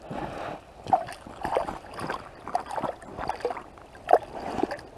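Water splashing and sloshing in an ice-fishing hole as a hooked fish is pulled up and handled at the hole, in irregular short splashes.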